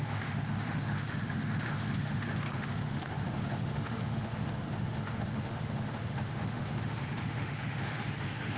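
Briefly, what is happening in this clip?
Rover 3.5-litre V8 of a 1977 Morgan Plus 8 idling steadily, with footsteps crunching on gravel.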